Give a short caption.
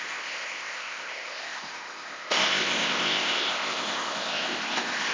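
Dyson vacuum cleaner running steadily.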